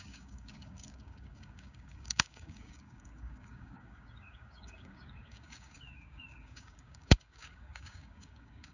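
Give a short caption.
Rustling and scraping of dry leaves and gritty soil being handled and gathered by hand.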